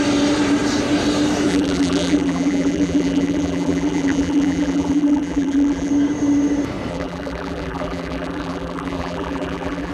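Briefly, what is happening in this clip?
Jet engines of a Boeing 747 freighter taxiing at idle thrust: a loud, steady engine noise with a constant hum.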